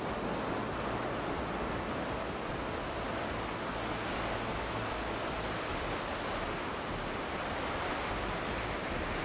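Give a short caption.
Waterfall: a steady rush of falling water.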